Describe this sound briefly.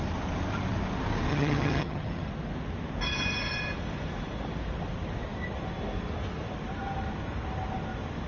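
Tram running with a steady rumble of motors and wheels.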